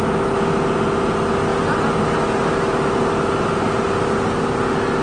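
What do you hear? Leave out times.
A vehicle's engine running steadily while travelling.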